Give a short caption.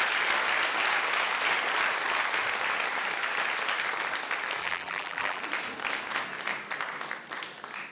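Audience applauding.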